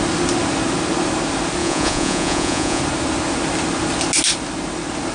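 Two sharp metallic clicks in quick succession about four seconds in, the hammer of a Ruger New Model Single Six single-action revolver being cocked, over a steady low hum in a small room.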